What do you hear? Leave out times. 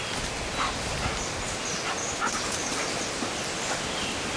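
German shepherd dog at play, leaping about and making a few short dog sounds.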